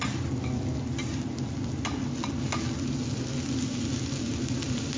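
Fried rice sizzling on a hot teppanyaki griddle as a metal spatula presses and scrapes it across the plate, with a few sharp clicks of the spatula striking the steel.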